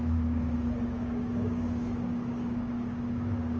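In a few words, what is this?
room hum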